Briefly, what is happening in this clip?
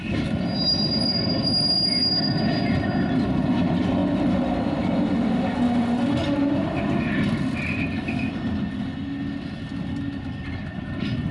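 Hybrid shunting locomotive and empty container flat wagons rolling slowly along yard track.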